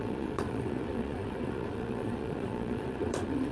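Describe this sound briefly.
Cockatoo chewing a chew-toy block held in its foot, its beak cracking it in six sharp, irregularly spaced clicks. A steady low hum runs underneath.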